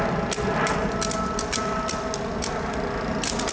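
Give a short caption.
Several paintball markers firing together: sharp pops in irregular strings and clusters, some shots close together and others spaced out, over a steady low background noise.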